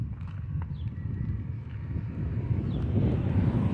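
Wind buffeting the microphone with a low, uneven rumble. A car passes on the street, its noise swelling near the end.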